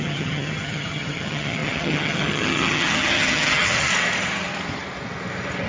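A small motorised machine passing close by: a steady motor hum with a rush of noise that swells and fades, loudest about two and a half to three and a half seconds in.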